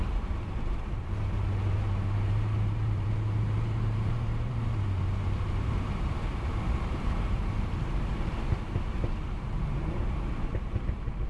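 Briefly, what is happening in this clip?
MTM-tuned Audi RS3's 2.5-litre turbocharged five-cylinder under way, running at a steady engine speed over loud road and tyre noise.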